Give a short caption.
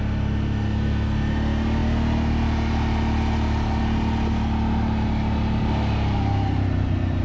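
CFMOTO CFORCE ATV engine running under way.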